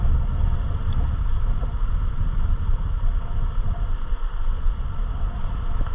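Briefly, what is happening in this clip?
Electric scooter ride heard through a chest-mounted action camera.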